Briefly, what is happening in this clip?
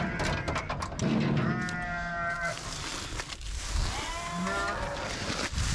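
A flock of sheep bleating loudly at feeding time, many wavering calls overlapping one another.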